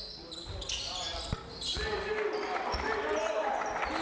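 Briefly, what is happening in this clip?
Live basketball game sound: the ball bouncing on the hardwood court in repeated sharp knocks, with players and coaches shouting on court.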